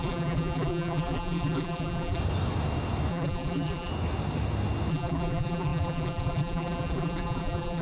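Crickets chirping steadily in a fast, even, high-pitched pulse over a low background rumble. A brief, louder call cuts in near the end.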